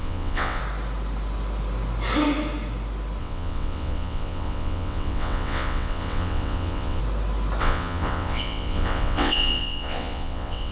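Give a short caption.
Table tennis rallies: a plastic ball is struck by rubber-faced bats and bounces on the table in quick, irregular clicks. A steady low hum runs underneath.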